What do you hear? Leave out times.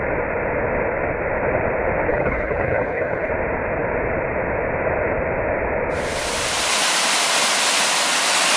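Rushing water from a waterfall pouring over rock: a steady, loud rush with no pauses.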